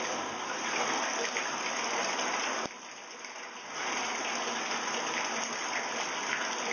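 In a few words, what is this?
running water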